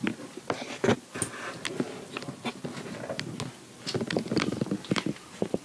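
A parrot playing with a hanging wooden toy: irregular sharp clicks and knocks of its beak against the wood and toy parts, with light rattling in between.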